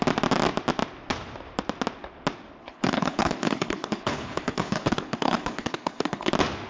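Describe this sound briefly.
Aerial fireworks display firing a rapid, dense barrage: shells launching and bursting in quick succession, their sharp bangs overlapping almost without a break.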